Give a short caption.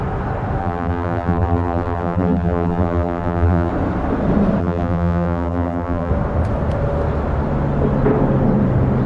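Loud, steady low rumbling outdoor noise that slowly swells and eases, with a faint low hum in it.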